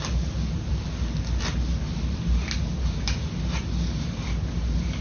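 Plastic wide-tooth comb pulled through type 4 natural hair while detangling it: about six faint, brief strokes over a low steady room hum.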